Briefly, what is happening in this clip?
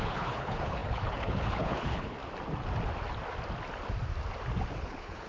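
Water rushing through a shallow river riffle around a kayak running downstream, with a gusty low rumble of wind on the microphone.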